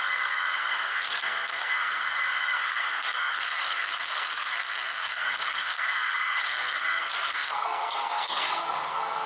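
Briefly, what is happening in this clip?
Stick (arc) welding: the electrode's arc crackling and hissing steadily as steel auger discs are welded to a shaft, with scattered sharp pops.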